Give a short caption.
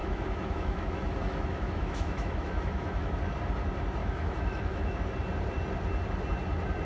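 Norfolk Southern diesel-electric locomotives running as they roll slowly past: a steady engine rumble, with a few sharp clicks now and then.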